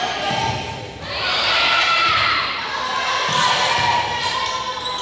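Spectators and players shouting and cheering in a gym during a volleyball rally, loudest from about one and a half to three seconds in, with a few thuds of the ball being hit.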